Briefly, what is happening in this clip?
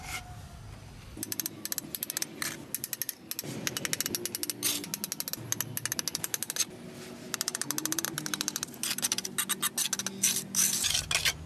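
Rapid rasping strokes of a hand tool rubbing or scraping on a small workpiece, in several stretches broken by short pauses.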